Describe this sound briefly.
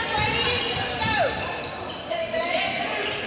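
A basketball being dribbled on a hardwood gym floor, with players' and spectators' voices echoing around a large gymnasium.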